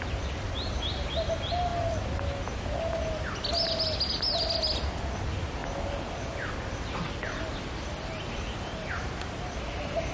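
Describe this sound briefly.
Birds calling: a dove's low cooing repeats again and again.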